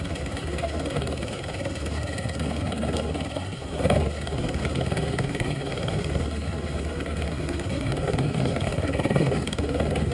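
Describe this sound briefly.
Titan TM25V milling machine running at about 530 RPM, its 9 mm end mill taking a 2.5 mm deep conventional-milling cut in bright mild steel: a steady spindle-and-cutting sound, with the small machine coping with no problem.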